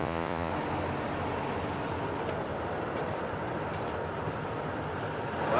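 Steady highway traffic noise from passing trucks and cars, an even rumble with no distinct events.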